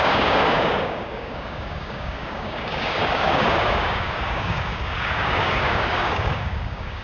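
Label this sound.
ocean waves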